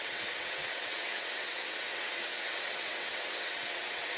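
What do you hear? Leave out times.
A shop vacuum draws through the dust shoe of a CNC router while the router spindle cuts, making a steady rushing hiss with a thin high whine.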